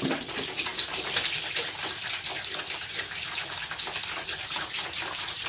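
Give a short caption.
Evapo-Rust rust-remover liquid poured steadily from a plastic jug into a plastic tub, splashing and gurgling as it fills a soaking bath for a rusted chandelier arm.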